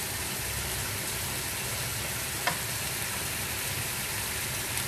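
Pork ribs in black bean sauce sizzling in a wok, a steady sizzle over a low hum, with one small tap about two and a half seconds in.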